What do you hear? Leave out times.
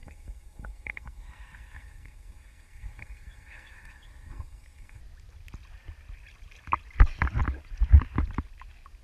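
Water sloshing and gurgling heard through an action camera's waterproof housing as it moves underwater and breaks the surface, over a low muffled rumble, with scattered sharp clicks and knocks.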